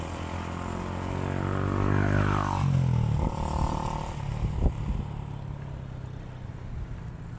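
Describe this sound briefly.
Road traffic: motor vehicles passing over a steady engine hum.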